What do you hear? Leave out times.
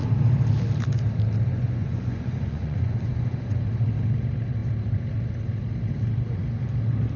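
A line of cars driving past one after another, their engines running steadily.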